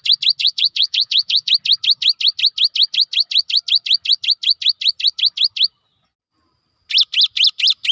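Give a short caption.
Cinereous tit (gelatik batu) singing.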